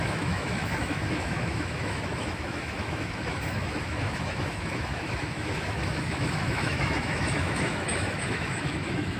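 Freight train of covered goods wagons passing a level crossing: a steady, loud noise of the wagons' wheels running over the rails.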